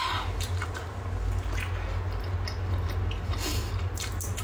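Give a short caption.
A person slurping rice noodles and soup broth and chewing: scattered short wet slurps and mouth sounds.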